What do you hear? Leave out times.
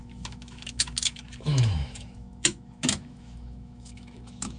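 A small 12-volt pump runs steadily with a high whine, pumping out oil.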